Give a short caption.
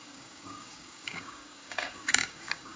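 Handling noise: a scattered series of sharp clicks and light knocks as hard parts are picked up, fitted and set down.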